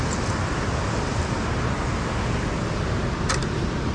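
A steady, low rushing roar with a short sharp click about three and a half seconds in.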